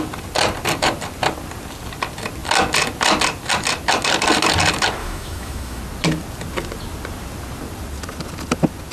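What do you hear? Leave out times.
Small screwdriver bit working the brass screws of a Rabone rosewood-and-brass spirit level's end plate.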